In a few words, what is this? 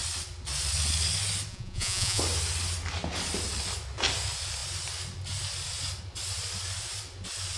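spray paint can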